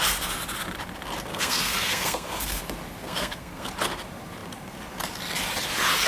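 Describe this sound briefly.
Paper pages of a softcover photobook being turned and smoothed by hand: repeated rustling swishes and soft scrapes of paper.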